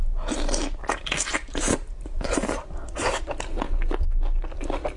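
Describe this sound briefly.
Mouth sounds of a person biting and chewing spicy braised chicken feet: a dense, continuous run of small clicks and crackles as the skin is eaten off the bones.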